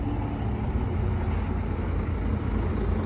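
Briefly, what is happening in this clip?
Fire engines and large fire-rescue trucks driving slowly past in a column, their diesel engines running with a steady low rumble and tyre noise. A few short, sharp hisses of air brakes cut in.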